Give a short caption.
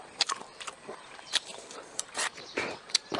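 A person chewing a mouthful of rice with pickled long beans close to a clip-on microphone.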